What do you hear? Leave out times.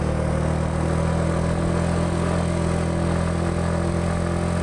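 Yamaha XSR 155's single-cylinder engine and exhaust running steadily while the motorcycle cruises along.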